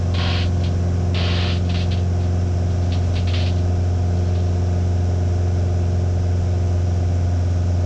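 Piper Arrow's single piston engine and propeller running steadily at climb power just after takeoff, a constant low drone heard inside the cockpit.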